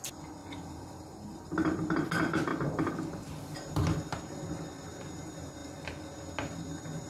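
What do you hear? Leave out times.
A metal fork clinking and scraping against a plastic tub and small ceramic dishes while olives are served.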